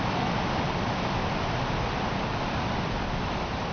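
Steady rush of wind buffeting the microphone, with sea surf washing behind it.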